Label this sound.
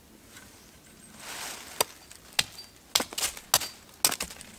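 axe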